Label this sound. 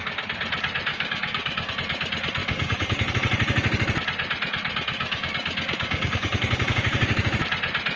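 engine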